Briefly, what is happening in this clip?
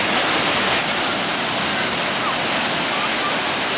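Ocean surf breaking and washing in, a steady loud rush of white water.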